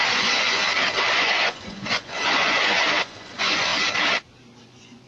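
Rubbing, scraping noise picked up by a remote call participant's open microphone, coming in about four bursts of up to two seconds each. It cuts off suddenly about four seconds in, when that microphone is muted.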